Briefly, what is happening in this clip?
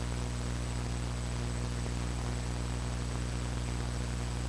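Steady electrical hum and hiss with a faint high-pitched whine: noise from a faulty sound recording.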